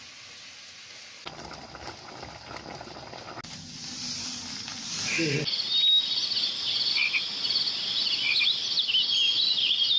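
Softer, shifting noise gives way about five and a half seconds in to a loud outdoor chorus of calling animals. A steady, high, pulsing trill carries on with scattered chirps over it.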